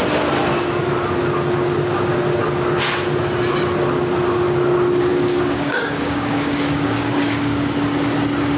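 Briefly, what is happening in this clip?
Aluminium foundry ambience: a steady fan-like machine hum.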